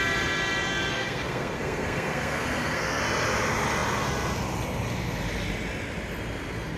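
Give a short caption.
Farm tractors driving past in a protest convoy, engines running, with horns honked in protest.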